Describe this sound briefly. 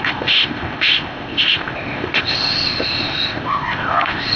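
Birds calling over a moving cattle herd.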